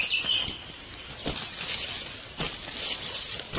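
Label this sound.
knock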